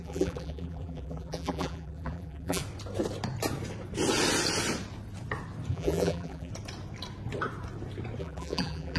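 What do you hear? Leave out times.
Noodles being slurped and chewed, with chopsticks clicking against plates. Several long slurps stand out.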